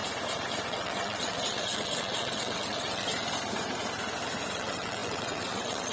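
Massey Ferguson 240 tractor's diesel engine running steadily under load as it drives a tubewell water pump, with the pump's outflow gushing and splashing into a brick channel.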